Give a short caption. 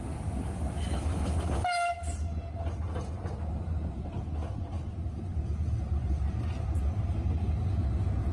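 FGV S-5000 tram running past on street track, its wheels and running gear giving a steady low rumble.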